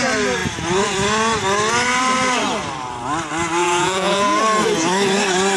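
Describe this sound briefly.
Two-stroke petrol engine of a Losi 5ive 1/5-scale RC car, revving up and down again and again as the car is driven hard around the track.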